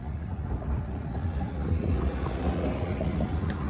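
Uneven low rumble of wind buffeting the microphone, with a few faint handling clicks.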